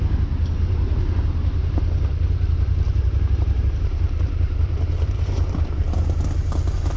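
Suzuki SV650 motorcycle's V-twin engine running steadily at low revs as the bike rolls slowly.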